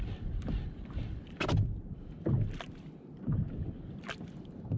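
Small waves slapping and splashing against the hull of a sit-on-top kayak, four irregular slaps over a low wind rumble on the microphone.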